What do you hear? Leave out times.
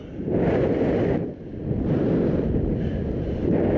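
Wind rushing over the microphone and skis slicing through deep powder snow, the noise swelling and dipping with each telemark turn.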